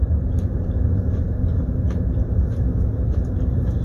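A person chewing a bite of milk chocolate with crunchy pretzel pieces, with faint scattered crunches, over a steady low hum inside a car.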